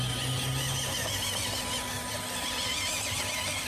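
Electric drive motor and metal gears of a WPL B-16 6x6 RC truck running as it drives over grass, with a steady whine.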